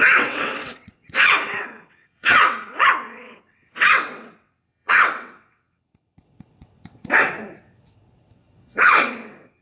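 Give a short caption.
Samoyed puppy barking.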